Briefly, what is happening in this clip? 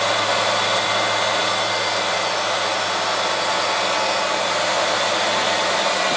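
Valve-refacing grinder running, its stone wheel grinding the 45-degree face of a Chrysler 440 big-block valve turning in the chuck. The sound is a smooth, constant humming ring, the sign of the wheel cutting evenly all the way around the face.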